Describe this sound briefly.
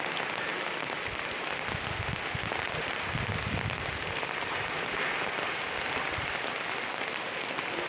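Swollen flood river rushing past the bank: a steady, dense splashing and hissing of turbulent water.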